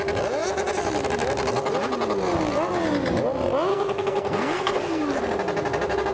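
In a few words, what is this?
motorcycles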